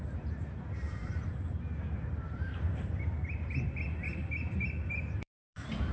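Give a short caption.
Birds calling over a steady low rumble.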